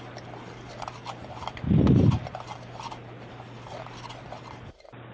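Plastic measuring chamber of a water meter handled and turned in the hands: faint plastic clicks and taps, with one muffled bump about two seconds in, over a steady low hum.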